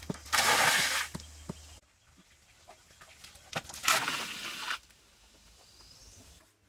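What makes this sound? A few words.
water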